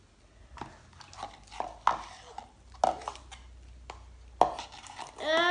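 Sticky slime being pulled by hand from a plastic tub it clings to, giving scattered short wet clicks and squelches. Near the end a child's voice makes a short drawn-out note that rises and falls.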